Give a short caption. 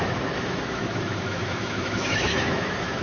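A few short knocks and clicks.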